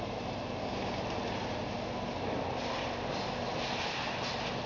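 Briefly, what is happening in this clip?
Diesel engine of a long-reach demolition excavator running steadily under load.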